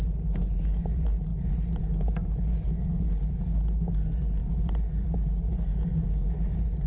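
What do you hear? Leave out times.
Steady low rumble picked up by a camera riding on a bicycle as it climbs a rough tarmac road, from road vibration and air moving over the microphone, with scattered faint clicks and rattles.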